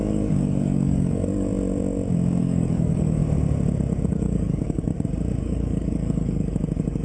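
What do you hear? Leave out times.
Dirt bike engine heard from on board the bike, revving up and down as it rides through the gears, with steady wind and road rush.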